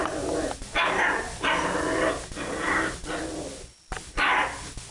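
Puppy barking over and over, about one bark a second, at a toilet plunger that it is afraid of.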